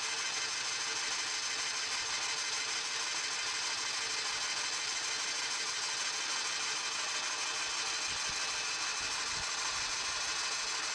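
Airless paint sprayer running steadily as it is flushed with water, its pump drawing water up the suction hose and pushing it back out through the drain hose into the bucket. It is a continuous mechanical hiss that grows louder just before the end.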